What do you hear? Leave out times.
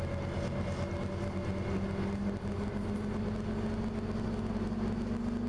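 Scania OmniCity bus's diesel engine, heard from inside the passenger saloon as the bus drives along.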